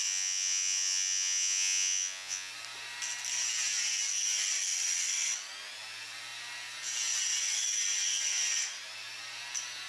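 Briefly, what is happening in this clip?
Flexible-shaft handpiece of an INGCO mini die grinder running at high speed.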